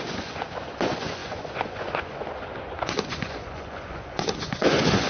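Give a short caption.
A 238-shot compound consumer firework cake firing.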